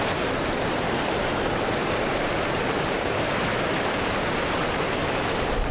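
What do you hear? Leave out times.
Steady rush of water pouring over a dam spillway and running fast over rocks.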